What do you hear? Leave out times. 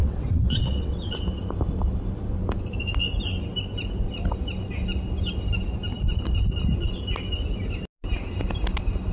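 Birds chirping and calling over a low background rumble.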